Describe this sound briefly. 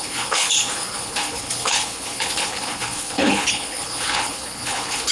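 Scattered knocks and clunks on a tile floor from mopping and from footsteps in a hinged leg cast.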